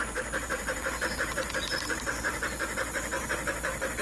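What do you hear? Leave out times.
Dog panting fast and regularly with its mouth open, quick short breaths in and out: the dog is cooling itself after running in summer heat.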